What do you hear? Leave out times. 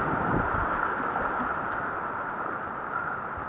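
Whitewater rushing close around a kayak running a rapid.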